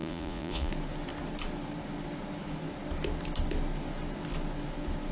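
Scattered light clicks from a computer mouse and keyboard being worked, about half a dozen, over a steady low hum.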